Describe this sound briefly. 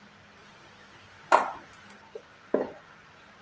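A few separate sharp snaps and knocks from a hand-held battery spot welder on a pack of 21700 cells and its copper probes being handled.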